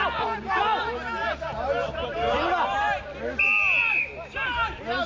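Several voices shouting and calling over one another, indistinct, at a suburban football ground. A little past the middle comes one short, steady whistle blast.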